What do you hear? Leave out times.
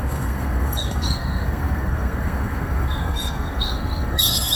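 Birds giving high, thin, wavering calls at irregular intervals.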